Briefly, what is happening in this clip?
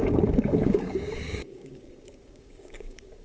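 Scuba diver's exhaled breath bubbling out of the regulator underwater.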